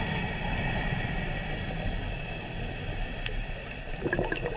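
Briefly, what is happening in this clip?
Scuba diver breathing through a regulator underwater.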